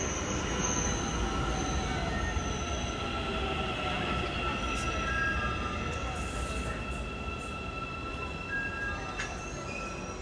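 Metro train pulling into the station and slowing to a stop: a steady rumble of wheels on rail with several high, steady squealing tones, easing off gradually as the train comes to rest.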